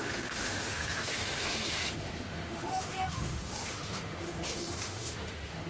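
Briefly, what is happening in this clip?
A stream of water from a handheld hose sprayer pouring into a budgie cage and splashing on its wet floor, as the birds are showered.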